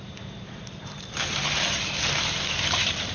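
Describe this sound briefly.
Leaves rustling as leafy branches are brushed through at close range.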